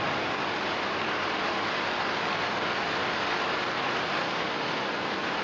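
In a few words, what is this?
bamboo splitting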